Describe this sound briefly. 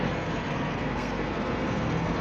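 Steady road and wind noise from a vehicle driving along a highway.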